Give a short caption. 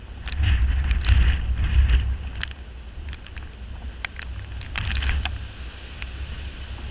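Tropical-storm wind buffeting the camera's microphone, rising and falling in gusts, with raindrops ticking and crackling against the waterproof camera housing.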